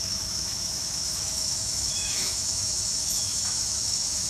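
Steady high-pitched insect chorus, with a low background rumble and a couple of faint short chirps; the bending of the branches makes no sound that can be heard.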